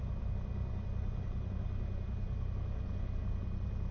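Cessna 182 Skylane's single piston engine and propeller running steadily at low taxi power, an even low drone.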